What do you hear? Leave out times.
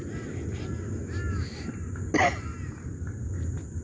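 Birds chirping in many short calls over a steady high-pitched whine and a low rumble.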